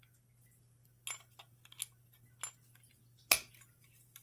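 Brass trigger guard clicking against the wooden pistol stock as it is pressed into its inlet, not yet seating fully: a few light clicks and one sharper click about three and a half seconds in, over a faint steady low hum.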